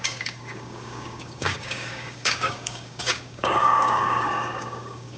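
Plastic model-kit parts being handled on a metal tray: a few light clicks and taps, then, about three and a half seconds in, a brief scraping rustle that fades as the plastic chassis frame is picked up, over a faint steady low hum.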